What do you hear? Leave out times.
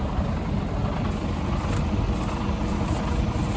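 Heavy truck's diesel engine running steadily, a constant low hum with no change in speed.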